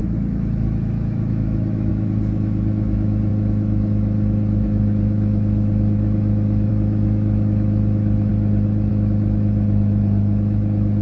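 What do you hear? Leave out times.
2012 Jeep Wrangler JK's 3.6-litre V6 idling steadily just after starting. It runs through a straight-pipe exhaust: the muffler is cut off and only the factory resonator is left.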